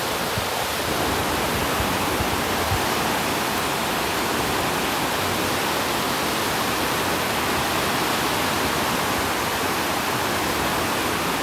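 Small waves breaking and washing onto a sandy beach: a steady, even rush of surf.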